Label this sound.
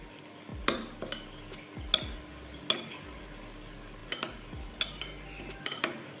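spoon stirring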